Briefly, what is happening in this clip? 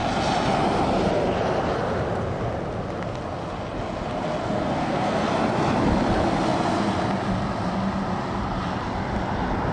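DAF XF and Scania tractor units driving past one after another on a wet road: diesel engines running with tyre hiss and spray.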